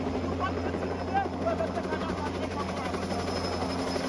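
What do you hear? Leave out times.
Low-flying two-bladed light military helicopter, its rotor and engine running loud and steady overhead, with people's voices underneath.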